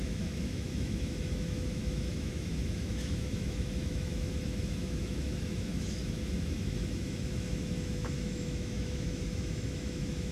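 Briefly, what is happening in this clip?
Cabin noise inside a Boeing 737-800 on its landing approach: the CFM56 turbofan engines running steadily over a deep rush of airflow, with a steady hum held throughout.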